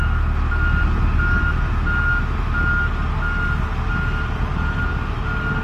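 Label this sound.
reversing alarm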